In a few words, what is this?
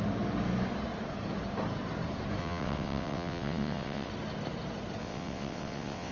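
bus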